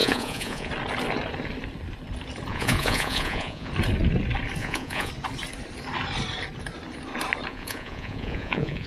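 Mountain bike descending a dirt and leaf-covered trail: a steady rush of tyres on the ground, with the bike's parts rattling and clicking sharply over rough ground and rocks.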